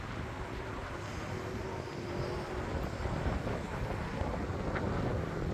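Steady outdoor rumble of motor traffic on a road below, mixed with wind buffeting the phone's microphone. A faint engine tone rises out of it around the middle.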